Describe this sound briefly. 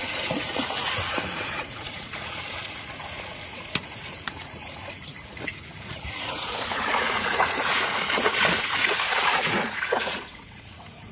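Water running from a garden hose into a swimming pool.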